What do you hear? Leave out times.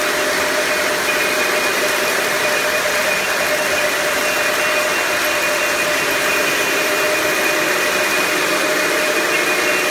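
A machine running steadily: a continuous hiss with several steady humming tones, one of which wavers a little in pitch.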